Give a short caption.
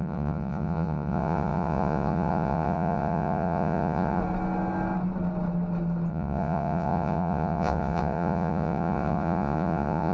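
Citroën Saxo group A rally car's four-cylinder engine at full stage pace, heard from inside the cabin: loud and revving hard, its note climbing through each gear and dropping back at several quick gear changes, over steady road noise.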